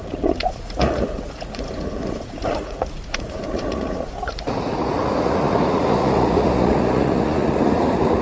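Underwater sound with scattered clicks and knocks. About four and a half seconds in it switches abruptly to a steady rush of wind and sea above water.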